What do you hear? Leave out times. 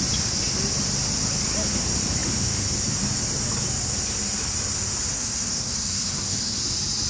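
Steady, high-pitched chorus of insects, with a low rumble underneath.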